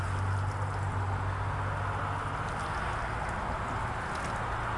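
Purified water spraying from the jets of a water-fed pole brush onto window glass during the final rinse, a steady hiss of running water, with a steady low hum underneath.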